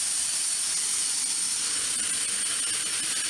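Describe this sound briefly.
Twin-turboprop Beechcraft King Air running on the ramp: a steady engine noise with a constant high turbine whine over it.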